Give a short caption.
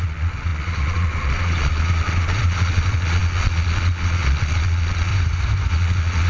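Cruiser motorcycle riding at road speed, heard through a helmet-mounted camera: a steady low engine drone mixed with rushing wind noise.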